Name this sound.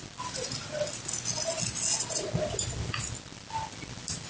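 paintbrush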